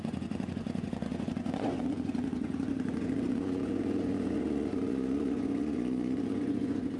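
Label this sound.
engine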